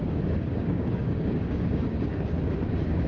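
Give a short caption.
Freight train cars, covered hoppers and boxcars, rolling past at close range.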